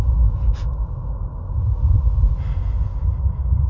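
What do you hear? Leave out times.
Steady low rumble of a moving bus, heard from inside.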